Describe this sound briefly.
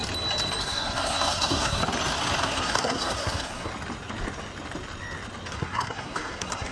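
A procession of bullock carts on the move: the bullocks' hooves clopping and the carts' wheels rattling on the road, a steady busy clatter of many small knocks.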